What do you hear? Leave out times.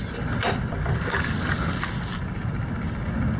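Metal wrench being worked on a motorcycle's oil drain plug as it is snugged down: scattered sharp metallic clicks and ticks, a few in quick clusters.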